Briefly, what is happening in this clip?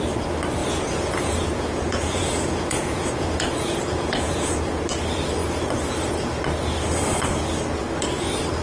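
Straight razor being honed on a soft Japanese natural whetstone under thick slurry.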